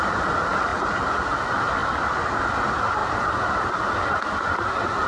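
Steady loud roar of the Iguazú waterfall and its churning spray around an open tour boat, with a few sharp knocks near the end.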